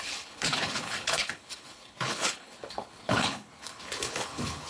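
Groceries being put away in a fridge: two sharp clacks in the first second and a half, then short rustles and clunks of packages and the fridge door.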